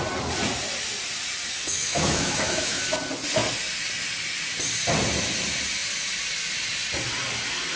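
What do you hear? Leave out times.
ETI3000 print-and-apply label applicator working through a cycle.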